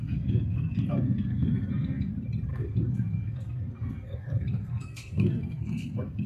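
Vehicle driving, a steady low rumble of engine and road noise heard from inside the cabin, with a few light knocks or rattles.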